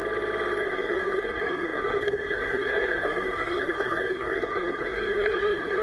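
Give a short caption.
Kubota compact tractor's diesel engine running steadily while the backhoe's control levers are worked.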